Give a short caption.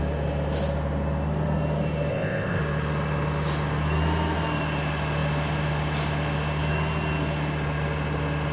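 Steady low hum of running machinery.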